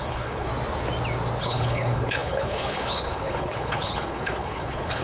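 A bird's short chirps, repeated about once a second over a steady outdoor hum, with one light knock about two seconds in.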